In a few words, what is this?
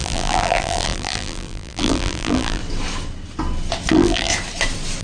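spoon scraping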